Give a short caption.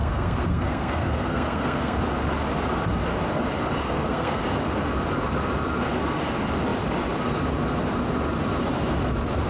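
R68 subway car running at speed, heard from inside the car: a steady rumble of wheels on the track with a continuous high whine over it, and sharp clicks here and there as the wheels pass over rail joints.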